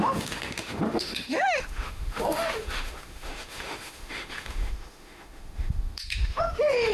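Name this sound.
dog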